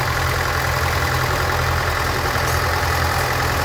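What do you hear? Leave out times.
Nuffield tractor engine running steadily at low revs while pulling a plough, a constant low engine note throughout.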